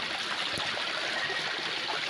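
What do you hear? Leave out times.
Waterfall: a steady rush of water falling into a pool.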